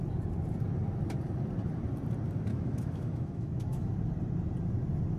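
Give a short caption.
Steady in-flight cabin noise of a Boeing 787-10 at cruise: an even low rush of airflow and engines with no rise or fall.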